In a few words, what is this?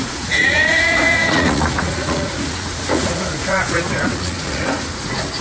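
sheep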